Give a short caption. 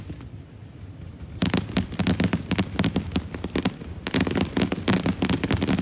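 Fireworks display: aerial shells launching and bursting in quick succession, with many bangs overlapping.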